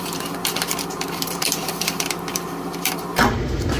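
Spatula scraping and clicking against a disposable aluminium foil baking pan as an enchilada is lifted out: a run of small irregular clicks and crinkles, with louder ones about 1.7 s and 3 s in.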